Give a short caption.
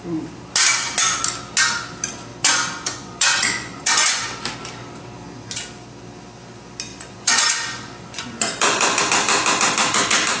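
Teppanyaki chef's metal spatula and utensils clanging against each other and the steel griddle in a showy rhythm: single ringing strikes.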